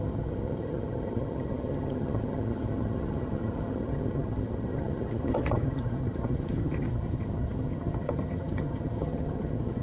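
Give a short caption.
Mercedes-Benz W124 200D's four-cylinder diesel engine running steadily while the car drives, its pitch drifting slowly with engine speed over a low road rumble. A few knocks come through.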